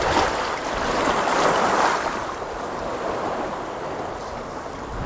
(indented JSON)
{
  "title": "Middle Hope Cove - Turning of the tide at Middle Hope",
  "date": "2017-05-22 16:56:00",
  "description": "This was part of a delightful walk on Sand Point...a beautiful little peninsular north of Weston Super Mare. Often very quiet, this was a warm day with a fresh breeze causing quite a lot of chop in the waters. The beach at Middle Hope is shingle so the swash and backwash have some interesting notes in amongst the wetness",
  "latitude": "51.39",
  "longitude": "-2.96",
  "altitude": "2",
  "timezone": "Europe/London"
}